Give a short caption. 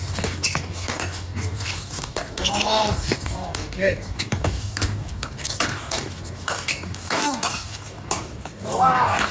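Pickleball paddles striking a plastic pickleball in a doubles rally: sharp, irregular pops, with players' voices calling in between.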